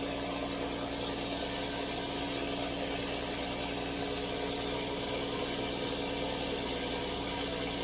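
Fishing boat's engine running steadily as the boat moves under way, a constant drone with the rushing hiss of water from its wake.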